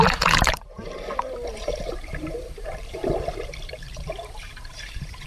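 Pool water splashing loudly for about the first second, then muffled gurgling and sloshing of water for the rest, heard through a waterproof-housed GoPro at or just under the water surface.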